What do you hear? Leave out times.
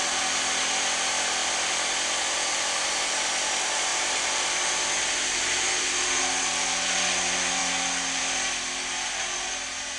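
Align T-Rex 450 V2 electric RC helicopter spooling up.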